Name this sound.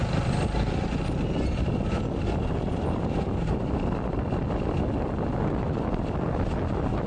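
road traffic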